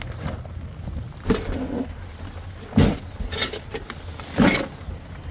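About five irregular sharp knocks, the loudest about three and four and a half seconds in, over a faint low steady hum.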